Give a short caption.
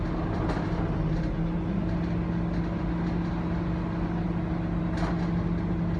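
Scania OmniCity N230UD double-decker bus under way, heard from inside on the upper deck. Its diesel drivetrain drones steadily over road noise, with frequent rattles and knocks from the body and fittings.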